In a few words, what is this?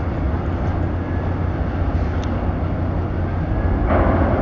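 rumble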